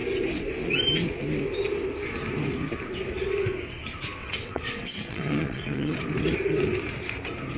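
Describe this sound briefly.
Several curly-feathered pigeons cooing continuously in low, overlapping, wavering coos.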